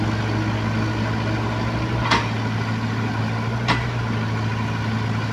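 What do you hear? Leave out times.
Diesel engines of mini excavators and a dump truck running steadily, a low drone.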